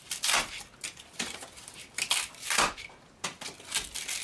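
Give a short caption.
Hardened expanding foam being scraped and torn out of the seams between the logs of a log wall with a hand tool.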